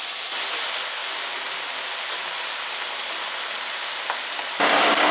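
Chopped onions sizzling gently in oil in a non-stick frying pan over a turned-down flame, a steady soft hiss as they simmer and soften. About five seconds in, a louder, lower background sound joins in.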